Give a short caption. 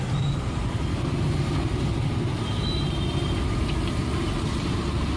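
Batter-coated bread pakodas deep-frying in a kadai of hot oil, a steady bubbling sizzle, over a constant low rumble that is the loudest part of the sound.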